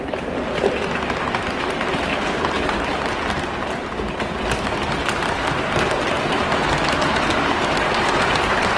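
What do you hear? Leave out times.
HO-scale model train, an EF61 electric locomotive hauling eleven baggage cars, rolling along the track.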